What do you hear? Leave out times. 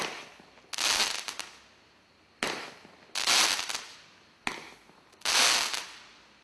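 Consumer firework mines (Standard Fireworks Glory Mines) firing.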